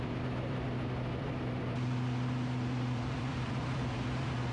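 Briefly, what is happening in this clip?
An engine running steadily with a low drone over a noisy rush.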